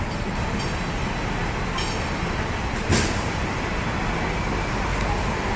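Busy street traffic with a double-decker tram and a double-decker bus running past, mostly a steady low engine and road noise. There is one short sharp sound about two and a half seconds in.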